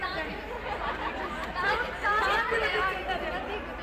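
Several people talking over one another: overlapping conversational chatter.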